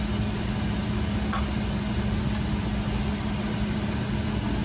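Steady low mechanical hum of a kitchen appliance, with one light click about one and a half seconds in.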